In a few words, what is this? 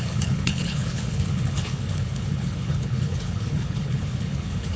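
frying bacon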